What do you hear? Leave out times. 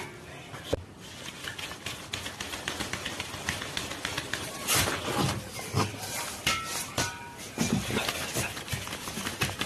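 Flour being sifted through a round wooden-rimmed hand sieve.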